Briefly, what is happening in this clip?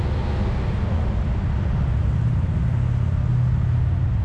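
BMW F800GS motorcycle's parallel-twin engine running at low speed as the bike rolls onto a ferry's car deck, a steady low rumble.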